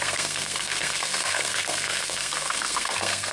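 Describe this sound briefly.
Flour-coated chicken pieces frying in hot oil in a frying pan: a steady sizzle dotted with many sharp pops and crackles. Under it, a low hum cuts in and out.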